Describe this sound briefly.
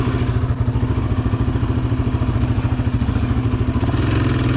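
Yamaha Raptor 700 quad's single-cylinder four-stroke engine running under way, its pitch rising and falling several times as the throttle is opened and closed, with steadier stretches between.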